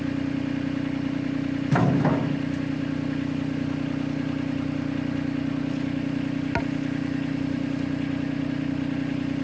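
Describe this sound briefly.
Tractor engine idling steadily.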